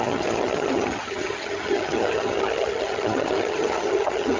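Steady rush of a flowing creek's current over rocks, with one light click about four seconds in.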